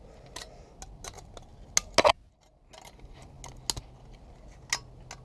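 Irregular sharp clicks and snaps of metal pliers breaking parts off a TV circuit board, with a few louder snaps about two seconds in.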